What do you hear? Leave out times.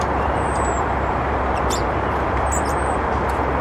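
Small songbirds calling.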